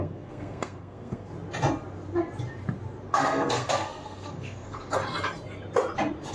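Kitchen utensils clinking and scraping against dishes and cookware in a string of irregular knocks, the longest lasting about half a second around three and a half seconds in.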